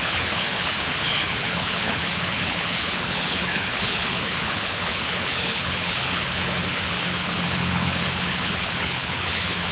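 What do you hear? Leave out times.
Honeybees buzzing at a nuc hive entrance: a steady low hum that swells now and then as bees fly close. A steady high thin tone runs behind it.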